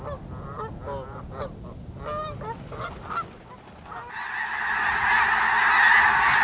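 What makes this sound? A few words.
geese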